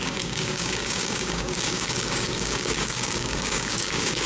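Thin clear plastic bag crinkling and rustling as it is handled, with a wall charger inside it. The sound grows a little louder after the first second.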